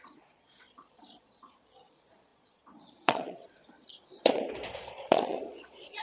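Padel rackets striking the ball in a rally: three sharp pocks, the first about three seconds in and the next two about a second apart, with a quick rattle of smaller knocks, ball bounces and glass-wall hits, between the last two.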